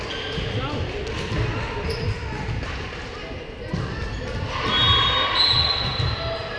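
Voices of players and spectators echoing in a large gymnasium, with thuds of a volleyball bouncing on the hardwood floor. The voices get louder and higher-pitched about four and a half seconds in, with shouts.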